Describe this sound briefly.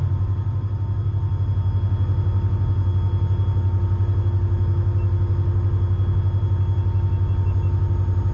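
EMD SD40-3 diesel-electric locomotive, its 16-cylinder EMD 645 two-stroke diesel running as the train moves along, a steady low rumble.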